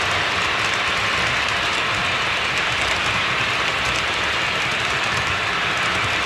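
Model train freight cars rolling past on track: a steady rolling noise of small wheels on the rails, with faint clicks.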